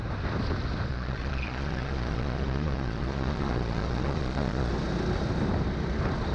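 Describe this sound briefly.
Go-kart engine running hard, its note rising and falling with the throttle, mixed with wind rushing over the onboard microphone.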